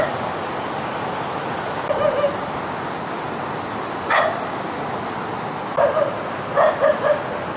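Dog barking in short, separate barks over a steady background hiss. The loudest bark comes about halfway through, and a quick run of three comes near the end.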